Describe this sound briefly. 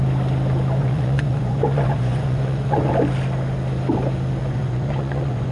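Boat sounds.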